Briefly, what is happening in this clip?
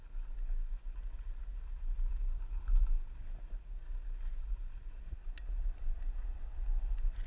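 Wind rumbling on the microphone of a skier's camera during a traverse.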